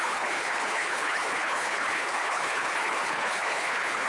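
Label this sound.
audience applause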